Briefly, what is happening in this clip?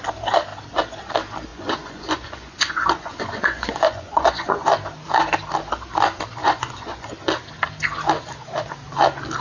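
Close-miked eating sounds: a person chewing and crunching food.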